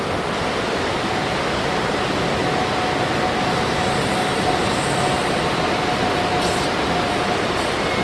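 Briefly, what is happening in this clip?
Steady rushing of a mountain stream.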